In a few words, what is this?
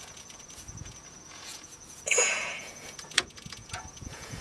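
ratchet wrench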